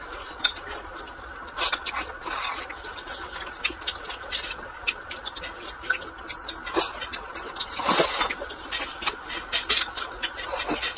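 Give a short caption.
Close-up eating sounds: slurping and chewing mouthfuls of glass noodles and rice, with chopsticks clicking against a glass bowl and plastic food trays in irregular short clicks and smacks.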